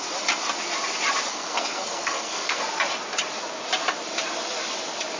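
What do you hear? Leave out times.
Char kuey teow being stir-fried in a large wok over a high gas flame. Noodles sizzle and hiss steadily while a spatula clatters and scrapes against the wok again and again.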